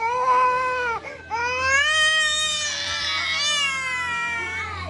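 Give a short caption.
A toddler crying: two short wails.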